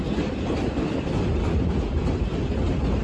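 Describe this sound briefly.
R142 New York subway train running along an elevated steel structure.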